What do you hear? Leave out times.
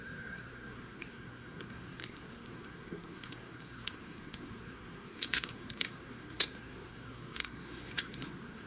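Adhesive tape being peeled by hand off the metal can of a small DC motor: scattered crackles and ticks.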